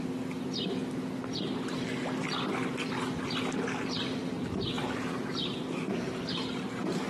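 A dog whimpering in short, high, falling whines about once a second, with light water splashing.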